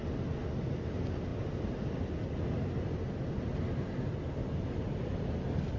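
Steady low rumble inside the cab of a 2015 International ProStar semi truck driving at highway speed: engine, tyre and wind noise.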